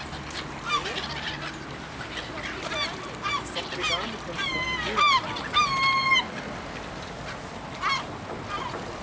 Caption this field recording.
A man was feeding lots of birds, mainly gulls, mallards and coots. Traffic on the background and sometimes people passes. Recorded with Zoom H2n (Mid/Side recording).